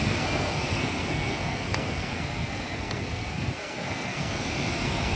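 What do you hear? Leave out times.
Sea surf breaking and washing up the shore in a continuous rush, with wind buffeting the microphone in a low rumble.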